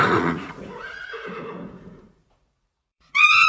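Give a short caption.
A horse whinnying.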